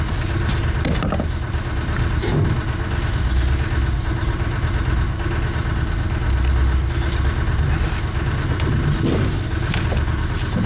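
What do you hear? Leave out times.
Steady low engine hum with a few scattered knocks.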